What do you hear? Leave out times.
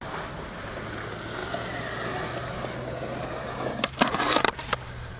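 Skateboard wheels rolling on concrete.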